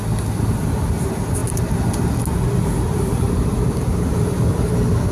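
Steady low rumble of a car in motion: road and engine noise, with a few faint light ticks in the first half.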